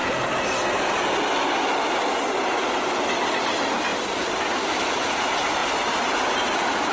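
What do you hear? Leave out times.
A long freight train of open goods wagons rolling past, with a steady noise of wheels on the rails.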